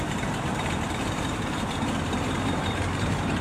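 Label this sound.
truck engine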